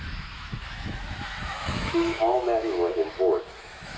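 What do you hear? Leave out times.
Electric 1/10-scale RC buggies running on a dirt track under a steady low rumble, with a few light clicks.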